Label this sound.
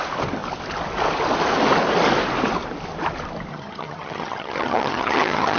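bow water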